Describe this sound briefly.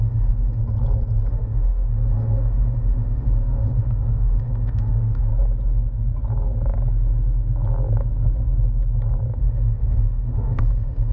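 Steady low rumble of a Porsche 997's flat-six engine and tyres on wet road, heard from inside the cabin while driving.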